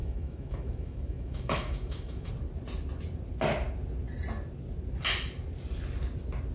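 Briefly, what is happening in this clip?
Wire whisk stirring thick cake batter in a mixing bowl, with a few sharp clinks of the whisk against the bowl.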